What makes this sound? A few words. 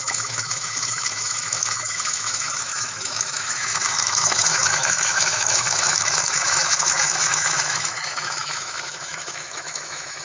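pouring water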